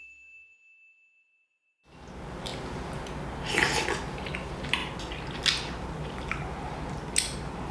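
A single chime tone holds for about two seconds and cuts off. A person then eats tteok-mandutguk (rice cake and dumpling soup) with a metal spoon: sharp clicks of the spoon on the ceramic bowl, chewing, and slurps of broth, the longest slurp near the end.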